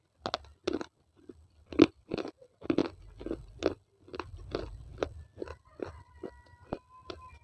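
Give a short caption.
Baked clay pottery bitten and crunched between the teeth.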